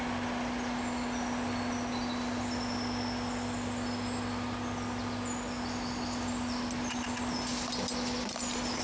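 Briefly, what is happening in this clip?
A steady low hum under a background hiss.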